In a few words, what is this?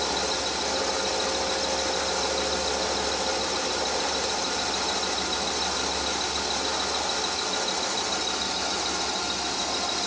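lathe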